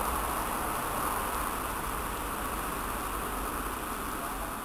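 Mercedes-Benz fire engine's diesel engine idling steadily, a low rumble under a hiss, heard through the closed fire station bay door; it fades a little near the end.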